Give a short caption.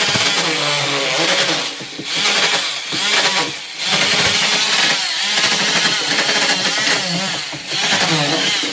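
Electric rotary hammer in chisel mode chipping old plaster off a brick wall.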